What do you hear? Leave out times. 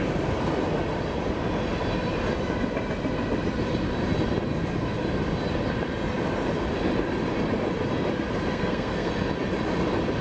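Freight cars of a CSX manifest train rolling past at close range: a steady, loud rumble and clatter of steel wheels on the rails, with steady high-pitched tones running through it.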